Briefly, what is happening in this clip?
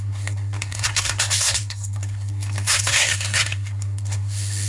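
Kitchen handling sounds over a steady low hum.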